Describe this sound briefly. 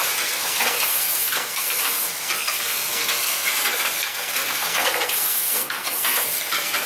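Automatic junction-box assembly machine running: its vibratory bowl feeders keep up a steady hissing rattle of small metal parts, with irregular short clicks and clacks from the machine's moving mechanisms.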